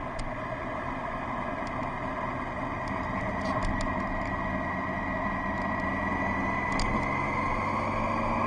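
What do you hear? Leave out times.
Triumph Street Triple's three-cylinder engine heard from on the bike, with wind and road noise.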